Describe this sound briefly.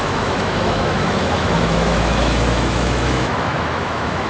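City street traffic: a steady wash of passing vehicles.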